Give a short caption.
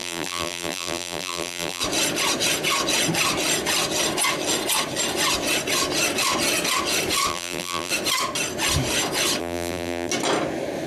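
Hand file worked along the edge of a forged steel hinge strap.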